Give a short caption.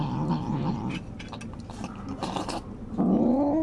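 Domestic cat growling steadily while eating wet food, a food-guarding growl, with short wet clicks from its eating.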